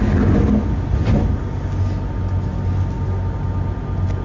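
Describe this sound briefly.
Subway car doors closing at a station: a short chime.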